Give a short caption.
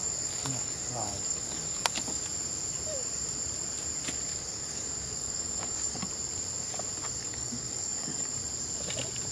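Steady, high-pitched drone of an insect chorus.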